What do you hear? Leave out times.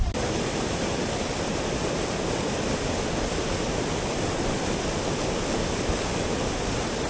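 Waterfall rushing with a steady, even roar.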